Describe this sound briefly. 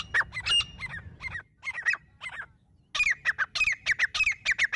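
Grey francolin calling.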